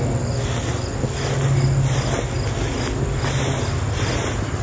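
Crickets chirping in a steady pulsing trill over a low, steady hum.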